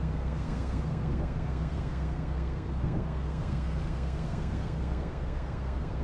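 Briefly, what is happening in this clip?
Passenger ferry under way: a steady low engine drone under the rushing of the churned wake water.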